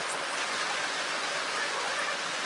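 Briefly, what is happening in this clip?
Pitha fritters deep-frying in hot oil in an iron karahi: a steady sizzle with scattered sharp pops and crackles.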